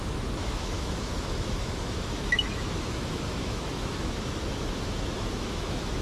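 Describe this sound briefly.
Small waterfall pouring over a weir into a stream pool, a steady rush of water.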